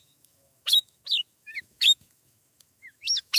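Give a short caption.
Javan mynas calling: rapid, harsh chattering notes that come in two long busy runs with scattered single calls between them.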